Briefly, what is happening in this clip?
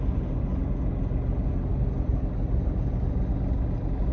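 Steady low road and engine rumble heard inside the cabin of a moving car.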